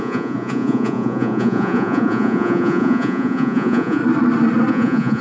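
Motorcycle engine running on a film trailer's soundtrack, heard through a television speaker, with faint irregular ticking over the engine.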